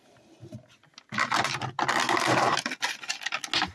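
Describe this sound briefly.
Clear plastic packaging of a Funko Pop vinyl figure rustling and crinkling as the figure is pulled out.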